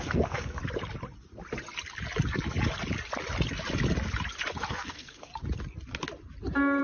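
Water splashing and sloshing in a plastic paddling pool as a dog paws and wades through it, in an irregular run of splashes. Near the end, notes from a toy floor piano begin.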